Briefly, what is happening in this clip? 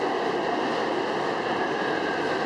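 An R160A-2 subway train pulls into an underground station and slows along the platform with a loud rumble and clatter.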